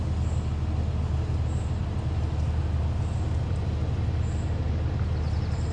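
Steady low rumble of distant road traffic, with a short high chirp repeating about once every second.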